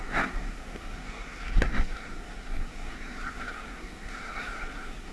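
Wind rumbling on a hat-mounted microphone, with a few sharp clicks from handling a metal spoon lure while unhooking a small barracuda; the loudest click comes a little under two seconds in.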